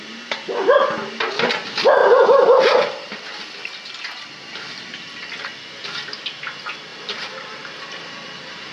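Oil sloshing and splashing in an aluminium basin, with light clinks as a diesel cylinder head is handled in it, while its valve seal is tested with poured oil. Two loud pitched animal-like calls stand out, about one second and two seconds in.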